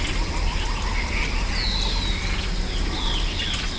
in the morning, Various bird tweets, birds sound, Fly sound, Chicken roar
Binaural recordings, Sony PCM D100+ Soundman OKM II
Taitung County, Taiwan, 14 April 2018, 07:47